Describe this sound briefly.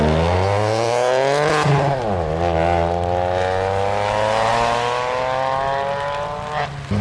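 Ford Fiesta hatchback accelerating hard away, its engine revving up through the gears.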